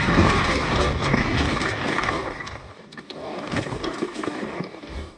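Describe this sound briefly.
Dirt bike running loud.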